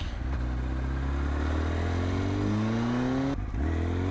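Supersport motorcycle engine accelerating, its pitch climbing, with a brief drop at a gear change about three and a half seconds in before it climbs again.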